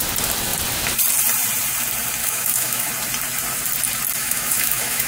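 Ragi-battered potato bondas deep-frying in hot oil: a faint sizzle with small scattered crackles.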